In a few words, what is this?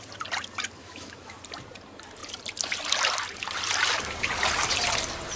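water splashing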